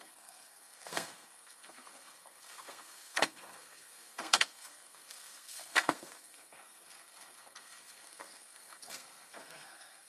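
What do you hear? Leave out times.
A series of knocks and thuds as junk and boards are thrown into and dropped onto a tractor's wooden cargo bed.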